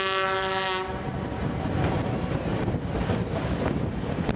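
Horn blast of about a second from a narrow-gauge diesel locomotive, one steady chord-like tone that cuts off. After it comes the steady rumble of the open passenger car rolling on the rails, with scattered clacks from the track.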